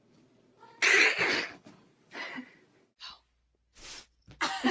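Cat hissing in a run of short, sharp bursts, the loudest about a second in.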